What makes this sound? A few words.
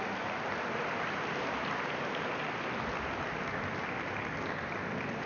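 applause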